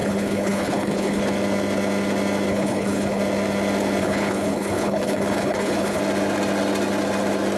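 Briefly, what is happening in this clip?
Two sharp clicks.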